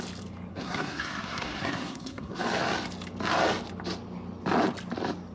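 Diced onion and green pepper being scraped by a gloved hand off a flexible plastic cutting board into a pot of boiling water: soft rustling and scraping, with a few louder scrapes about two and a half to four and a half seconds in, over a steady low hum.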